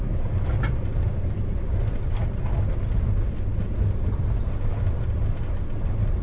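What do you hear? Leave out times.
A light locomotive running along the line, heard from inside its cab: a steady low rumble of the locomotive and its wheels on the rails. A few short sharp ticks come through.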